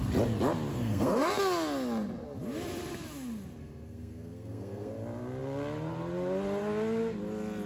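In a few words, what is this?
car and motorcycle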